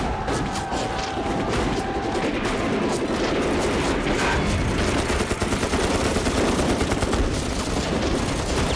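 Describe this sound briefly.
Battle gunfire: a dense, unbroken fusillade of many guns firing at once.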